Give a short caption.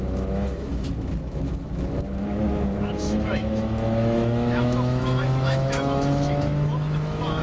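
Rally car's engine heard from inside the cabin under hard acceleration.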